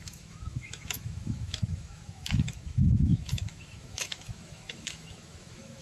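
Sharp little snaps and clicks, a second or so apart, as green pakad (white fig) fruits are plucked off a cut branch, with a dull low thump about two and a half seconds in from the branch being handled.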